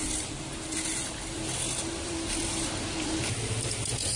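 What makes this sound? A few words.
knife slicing onion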